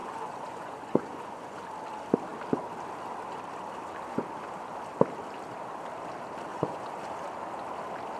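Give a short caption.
Fireworks going off.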